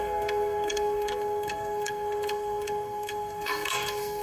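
Junghans bim-bam mantel clock's pendulum movement ticking steadily, about two and a half ticks a second, over a faint ringing tone that holds steady. Two louder clicks come near the end.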